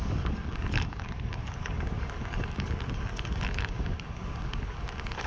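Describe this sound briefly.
Wind rushing over the microphone of a handlebar-mounted camera on a moving road bicycle, heard as a steady low rumble, with a couple of sharp ticks from the bike.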